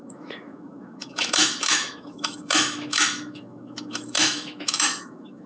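Ceiling fan pull-chain speed switch clicking as the chain is pulled to change the fan to medium: six sharp clicks in three pairs, over a faint motor hum that shifts as the speed changes.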